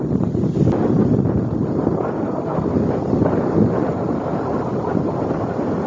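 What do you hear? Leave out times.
Loud wind buffeting the microphone over the steady wash of surf breaking on the beach.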